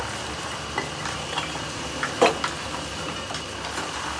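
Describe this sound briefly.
Construction-site work: a dozen or so irregular metal clanks and scrapes, like a shovel striking and scraping, over a steady low machine hum.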